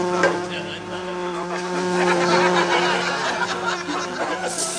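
Bluebottle fly buzzing: a steady, low drone. About four and a half seconds in, a hiss of aerosol spray starts over it.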